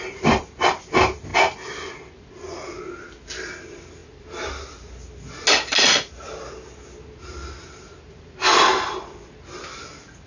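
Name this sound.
breathing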